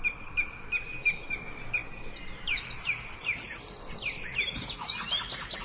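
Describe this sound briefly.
Several songbirds singing: short repeated chirps and fast trilled phrases overlapping one another.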